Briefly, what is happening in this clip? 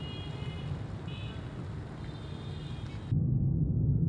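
Low, steady rumble of a moving motorbike.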